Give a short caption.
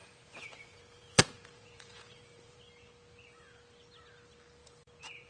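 Phones clattering in a black plastic lockbox.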